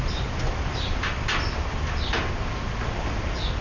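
Handling noise on a workbench as a computer case and an air blow gun are picked up and set down: two short, sharp knocks about a second and a half and two and a half seconds in, over a low steady rumble.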